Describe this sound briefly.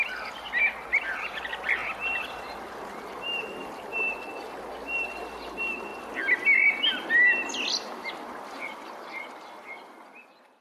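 Forest songbirds chirping and singing in short clusters over a steady rush of running water.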